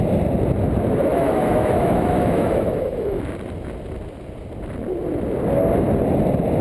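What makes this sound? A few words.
wind noise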